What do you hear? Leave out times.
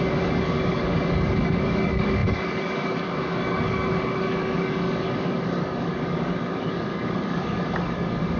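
Airbus A319 jet engines running at taxi power, a steady whine with several held tones over a constant hum.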